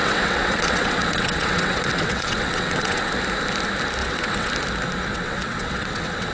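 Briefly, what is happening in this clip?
Motorcycle running on the move: a steady low engine drone under constant wind rush on the microphone.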